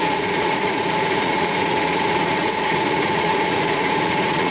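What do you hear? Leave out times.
Metal-working lathe running under power, with a steady mechanical whine from its drive and gears, while the single-point tool takes a pass on a 7/8-inch UNF thread.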